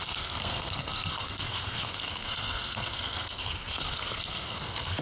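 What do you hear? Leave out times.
Horses' hooves clip-clopping on a gravel dirt track, a steady run of irregular small knocks.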